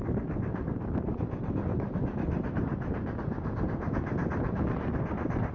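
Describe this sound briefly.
Steam-hauled passenger train running steadily, heard from an open carriage window, with a steady rush of wind over the microphone.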